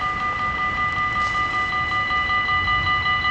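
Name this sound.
crossing bell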